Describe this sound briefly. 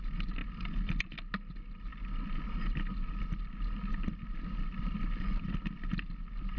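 A motor running at a steady, unchanging speed, with wind rumbling on the microphone.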